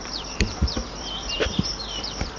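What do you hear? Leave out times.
Soundtrack of a tourism film played over a lecture hall's loudspeakers.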